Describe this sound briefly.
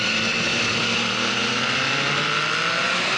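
Motorcycle engine running at track speed, its revs rising and falling with throttle and gear changes through the corners, over a steady rush of wind noise.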